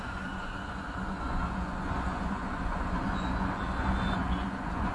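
Motorcycle running steadily while being ridden, its engine under a continuous low rumble of road and wind noise.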